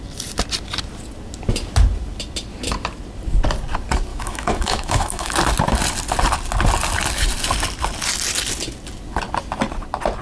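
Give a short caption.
A cardboard trading-card box being torn open by hand and its contents pulled out, in bursts of tearing and crinkling with sharp clicks and rustles of handling.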